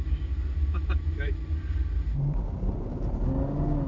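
Ferrari FF's V12 engine running with a steady low rumble.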